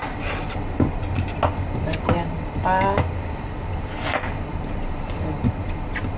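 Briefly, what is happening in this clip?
Kitchen knife chopping through white radish (daikon) and knocking on a wooden cutting board. The chops come singly at an uneven pace.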